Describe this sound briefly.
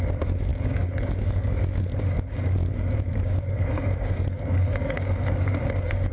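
Steady wind rush and road rumble of a bicycle rolling along a paved road, picked up by a seat-post-mounted GoPro Hero 2, with a constant low hum underneath.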